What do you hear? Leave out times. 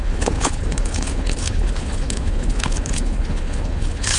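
A cardboard cookie box being opened by hand: crackling and rustling as the flap is pulled open and a plastic tray of wrapped cookies is slid out.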